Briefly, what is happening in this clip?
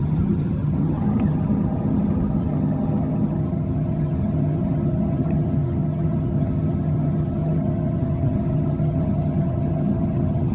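Steady cabin noise of a Boeing 777-300ER in flight, from airflow and its engines.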